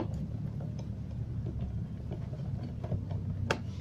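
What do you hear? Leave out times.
Irregular clicks and light taps from handling a speaker's amplifier module: its metal front panel, cables and a screwdriver, while it is being taken apart.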